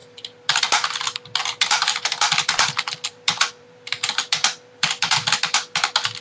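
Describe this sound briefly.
Computer keyboard typing: a few scattered keystrokes.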